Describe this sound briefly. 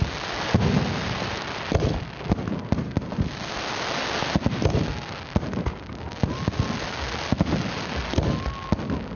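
Festive fireworks display: aerial shells bursting in rapid, irregular bangs, with stretches of hissing and crackling between them.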